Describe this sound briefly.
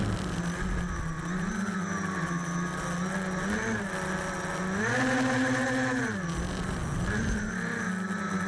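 Quadcopter's electric motors and propellers buzzing close to the onboard camera's microphone, the pitch rising and falling constantly as the throttle is worked.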